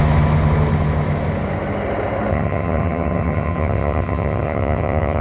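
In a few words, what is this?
freight train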